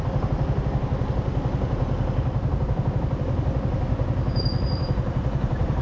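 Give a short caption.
Motorcycle engine idling steadily at a standstill.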